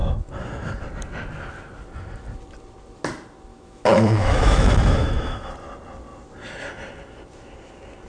Sound effects > Human sounds and actions
Some upclose sounds of me stroking and moaning into my blue yeti mic.